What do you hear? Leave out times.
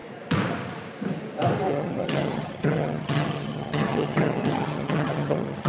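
Basketballs bouncing on a gym floor during warm-up: many irregular, overlapping knocks throughout, with people talking in the background.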